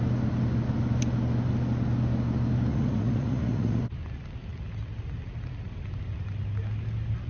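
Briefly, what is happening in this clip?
A truck's engine running steadily close by, a deep even hum that does not rise or fall.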